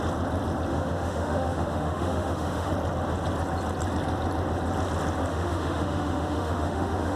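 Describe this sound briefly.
Steady low, evenly pulsing drone of a passing river barge's diesel engine, over the rush and lapping of the flooded Rhine against the quay.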